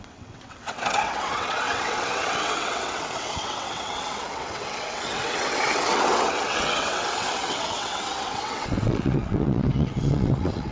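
1/10 scale RC rally car driving, its motor running with a whine that rises in pitch as it speeds up about half a second in. A rougher low rumble comes in about eight and a half to ten and a half seconds in.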